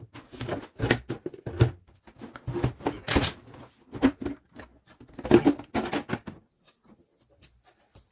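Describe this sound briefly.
Plastic housing of a Siemens EQ.5 coffee machine being pried open with a screwdriver: irregular clicks, knocks and clatter of plastic clips and panels as the side cover comes off and is set down.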